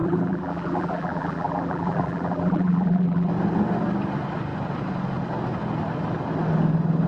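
2009 Ford Mustang's 4.6-litre V8 engine and exhaust, fitted with electric cutout valves, heard from inside the cabin while driving: a steady low engine note over road noise, swelling louder a couple of times as the car accelerates and easing off between.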